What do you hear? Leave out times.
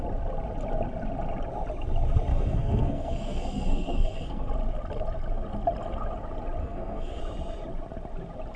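Scuba diver breathing through a regulator underwater.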